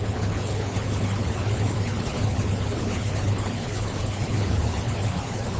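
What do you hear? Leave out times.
Steady aquarium running noise: bubbling aeration and water hiss with a constant low hum from the pump equipment.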